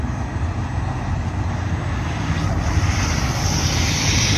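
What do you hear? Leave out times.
Articulated electric city bus approaching and driving past close by.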